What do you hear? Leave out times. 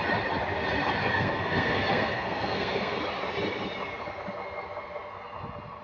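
Freight train of BOBYN hopper wagons rolling past at close range: a steady rumble of steel wheels on rail, with a high, wavering squeal from the wheels.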